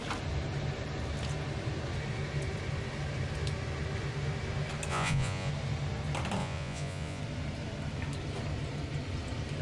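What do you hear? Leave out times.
Busy snack-shop kitchen.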